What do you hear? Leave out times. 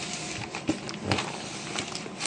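Crinkling and rustling of candy wrappers as a fabric lunch bag packed with Halloween candy is handled and opened, with a few short sharp clicks.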